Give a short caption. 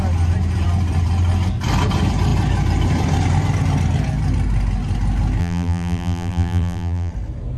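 Steady low engine and road drone inside a turbocharged squarebody pickup's cab.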